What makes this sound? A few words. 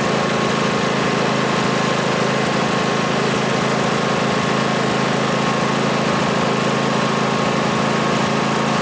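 lawn tractor engine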